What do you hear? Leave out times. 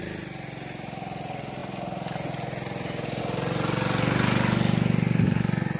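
Tractor engine running steadily, driving a Mitra Mango Master air-blast orchard sprayer through its PTO shaft.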